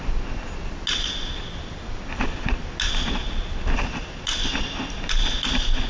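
Airsoft guns firing single shots at uneven gaps, about half a dozen sharp cracks each with a short metallic ring, over low rumble and handling noise from the helmet camera.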